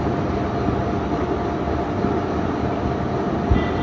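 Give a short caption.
Steady background rumble and hiss with a faint constant hum.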